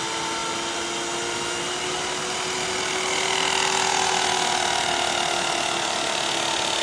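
T-Rex 500 RC helicopter's main rotor and motor spinning on the ground, making a steady whine of several tones. About three and a half seconds in it gets louder and a higher tone slides down in pitch. The odd tone is put down to a sticker on the main blades.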